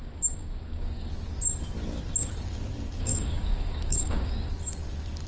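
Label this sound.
hummingbird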